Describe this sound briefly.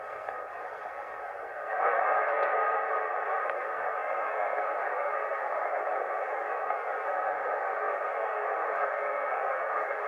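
Bitx40 40-metre SSB receiver's speaker giving out a steady hiss of band noise as it is tuned across the band in lower sideband.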